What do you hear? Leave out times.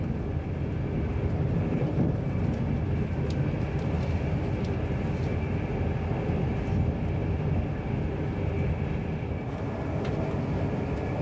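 Steady running noise inside a Mark 4 passenger coach of an InterCity 225 train at speed: a continuous rumble of the wheels on the rails with a faint steady high whine over it.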